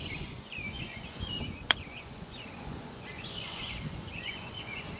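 An 8-iron strikes a golf ball once, a single sharp click about two seconds in, on a run-up shot. Birds chirp throughout.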